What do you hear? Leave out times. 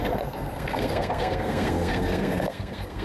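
Heavy truck driving on a gravel mountain track.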